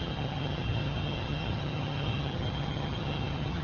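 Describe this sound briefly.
Laminar flow cabinet's blower fan running: a steady whirring hiss with a faint high whine.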